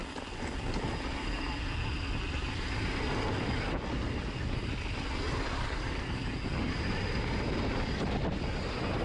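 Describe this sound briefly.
YT mountain bike riding fast down a dirt trail: a steady rush of tyre and wind noise, with the chain and frame rattling and knocking over bumps.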